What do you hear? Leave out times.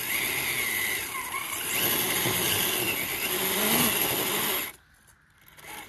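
Electric motor and gear drivetrain of a radio-controlled scale crawler whining, the pitch rising and falling with the throttle as it climbs over roots and rocks.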